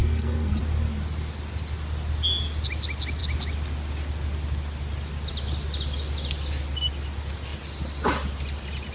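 Wild songbirds singing: several quick, high trills and chirp series, over a steady low rumble, with one sharp click near the end.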